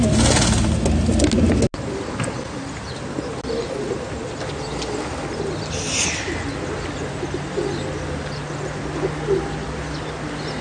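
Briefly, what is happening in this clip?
Racing pigeons cooing softly and repeatedly.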